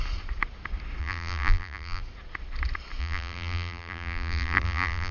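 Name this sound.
skis on snow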